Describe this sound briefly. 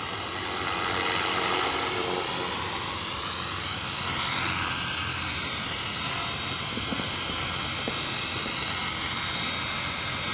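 Art Tech Falcon 3D electric RC helicopter in flight: its brushless outrunner motor whines steadily over the rotor noise, the pitch drifting slowly up and down.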